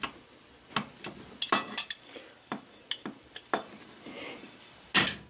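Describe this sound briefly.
Irregular light metallic clinks and taps as a small soldered brass engine frame and a pair of pliers are handled on a wooden workbench.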